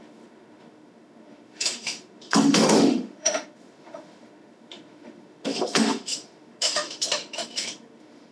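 Metal pipe fittings clinking and clattering as a threaded pipe union on sprinkler valve trim is handled and started by hand. The sound comes in several bursts of clinks, with a longer, loudest clatter about two and a half seconds in.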